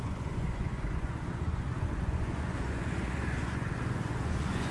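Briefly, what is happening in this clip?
Motorcycle engine running steadily while riding at a constant pace, heard from the rider's seat, with road noise and surrounding traffic.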